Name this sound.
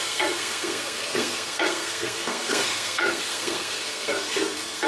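stirring pot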